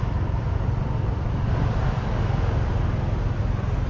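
Steady low rumble of a vehicle driving along a street: engine and road noise.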